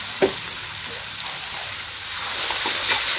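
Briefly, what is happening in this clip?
Blended chili sauce sizzling in a hot wok.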